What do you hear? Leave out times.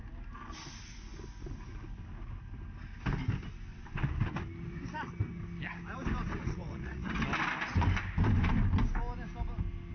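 Dennis Elite 6 bin lorry running with a steady hum from its engine and hydraulics while the Terberg OmniDE lift raises and tips plastic wheelie bins.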